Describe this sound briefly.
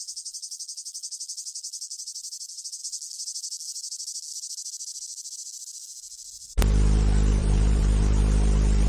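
Chicks peeping, a run of quick downward-sliding cheeps.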